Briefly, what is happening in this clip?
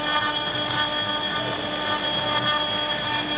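Mini CNC router (BJD6060) spindle running with a steady whine of several held tones, while its engraving bit cuts into an aluminium plate with a continuous rough metallic scraping.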